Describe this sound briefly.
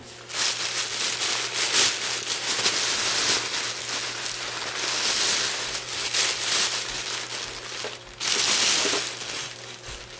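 Packaging being rustled and crinkled by hand in long spells, over a steady low hum.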